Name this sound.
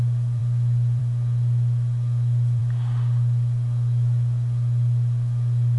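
hum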